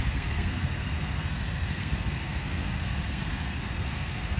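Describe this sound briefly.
Steady low rumble of wind buffeting the microphone outdoors, over an even background hiss.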